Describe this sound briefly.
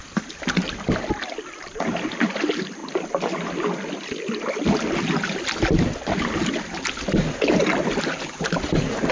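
Paddles working the water beside a small river boat, with splashing swells and scattered sharp knocks of wood against the hull.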